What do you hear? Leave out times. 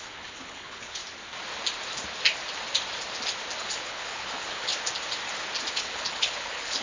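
Steady rain falling, with many single drops striking sharply.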